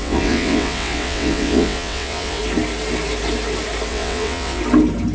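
Toilet flushing through a concealed soft-touch flush valve: water rushing and swirling in the ceramic bowl, easing off towards the end, with a brief knock about five seconds in.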